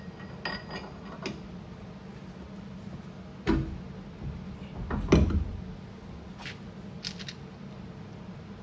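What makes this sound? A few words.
impact wrench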